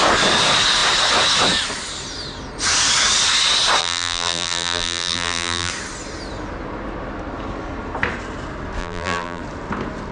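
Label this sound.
air duster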